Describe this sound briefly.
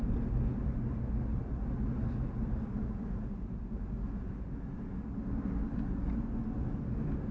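Car driving at about 55–60 km/h, heard from inside the cabin through a dash cam: a steady low rumble of engine and road noise.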